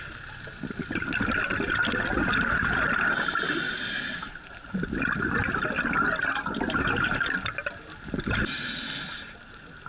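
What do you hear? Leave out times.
Scuba diver's regulator breathing heard underwater.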